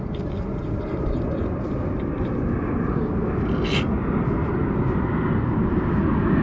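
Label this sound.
aircraft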